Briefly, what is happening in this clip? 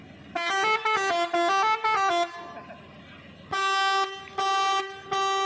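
Remote-controlled set of three chrome trumpet air horns sounding loud, short blasts in groups of three.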